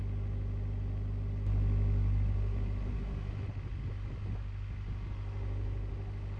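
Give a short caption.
Narrowboat diesel engine running steadily under way, a low even hum.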